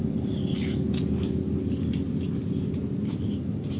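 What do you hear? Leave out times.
Outdoor ambience with a low steady rumble and scattered light clicks and ticks from a fishing rod's spinning reel being handled.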